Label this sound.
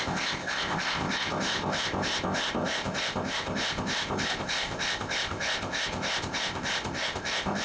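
power hammer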